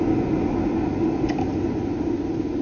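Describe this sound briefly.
A low rumble that fades away steadily.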